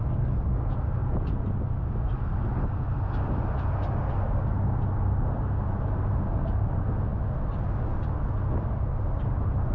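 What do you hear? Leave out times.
Double-decker bus driving, heard from on board: a steady low engine and road rumble with scattered light clicks and rattles.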